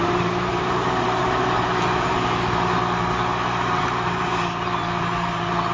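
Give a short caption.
Kubota M6040SU tractor's diesel engine running steadily under load as it pulls a disc ridging plow through dry soil.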